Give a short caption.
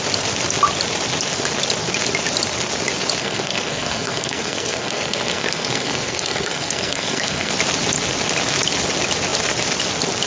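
Steady rain falling on the water of a garden pond: a soft, even hiss broken by many sharp individual drop ticks.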